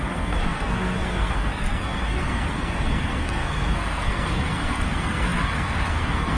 Sector, Bucharest, Romania - Nightwalk in Bucharest
Late night walk from Buzesti Str. onto Berzei Str. and the National Opera Park.